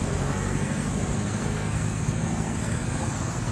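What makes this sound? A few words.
traffic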